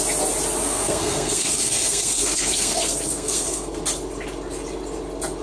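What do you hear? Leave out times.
Shower running, water spraying steadily.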